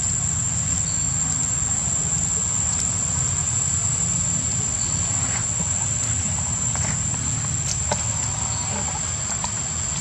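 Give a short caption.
A steady high-pitched insect drone, a single unbroken tone, over a low steady background rumble, with a few faint scattered clicks and rustles.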